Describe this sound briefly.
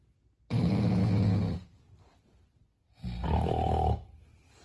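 A man snoring in his sleep.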